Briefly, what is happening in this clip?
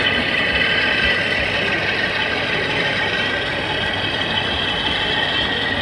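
O gauge model diesel train running on the layout: a steady engine-like drone with a high whine, slowly fading away.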